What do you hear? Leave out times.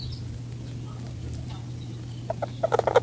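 Squirrel chattering in rapid trains of clicks.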